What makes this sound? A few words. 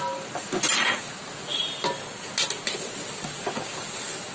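stirring spoon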